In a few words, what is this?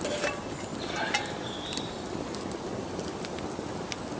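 campfire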